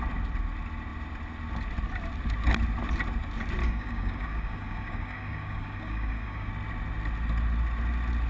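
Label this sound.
4x4 engine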